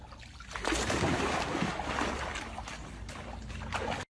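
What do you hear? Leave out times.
A dog splashing into a swimming pool after a floating ball.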